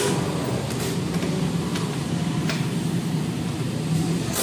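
Pneumatic impact wrench working the lug nuts on a car's front wheel: a loud burst that stops just after the start, and another that starts near the end. Between the bursts a steady low hum and a few faint clicks.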